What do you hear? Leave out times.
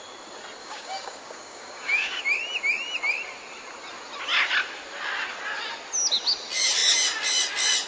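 Several birds calling and singing: scattered chirps, short whistles and falling notes, ending in a fast, loud run of repeated calls.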